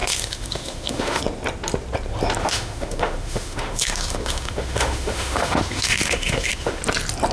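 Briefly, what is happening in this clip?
Close-miked chewing of mouthfuls of egg biryani and chicken curry, a dense run of short wet mouth clicks, with fingers mixing rice and gravy on a steel plate.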